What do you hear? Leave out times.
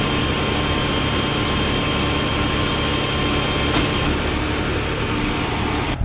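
Diesel engine of a 6x6 rollback tow truck idling steadily.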